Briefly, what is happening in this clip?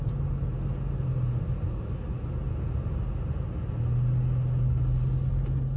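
A car driving on a snowy, slushy road, heard from inside the cabin: a steady low rumble of the snow tyres and road, with an engine hum that comes and goes in stretches as the throttle changes.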